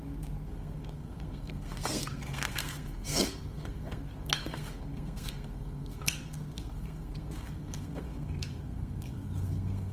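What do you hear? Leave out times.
Close-up mouth sounds of a person eating chicken wings: chewing and biting.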